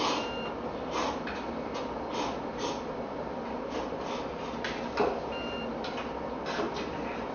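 A person slurping noodles from a cup of instant ramen: a series of short, hissy slurps about a second apart, the loudest about five seconds in.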